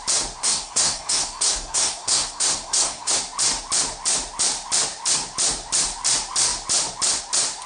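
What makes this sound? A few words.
jump rope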